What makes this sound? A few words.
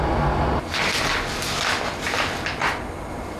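paper bag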